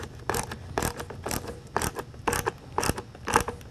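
Tensioner band being retightened around the red plastic dome of a Whelen RB6 rotating beacon. It makes a run of short rasping scrapes, about two a second.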